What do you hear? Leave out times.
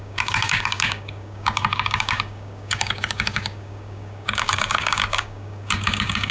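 Typing on a custom 60% mechanical keyboard with lubed Gateron Milky Top Black linear switches, a polycarbonate plate and DSA keycaps in a plastic case.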